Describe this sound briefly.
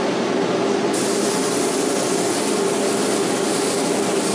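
Compressed-air spray gun hissing steadily as it sprays stain, with a steady hum beneath.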